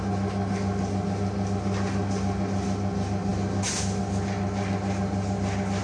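Steady mechanical hum of kitchen machinery, with a single sharp click about three and a half seconds in.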